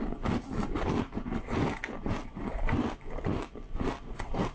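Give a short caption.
Close-miked crunching and chewing of frozen green milk ice.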